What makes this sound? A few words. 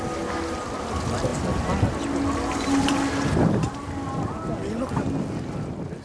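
wind noise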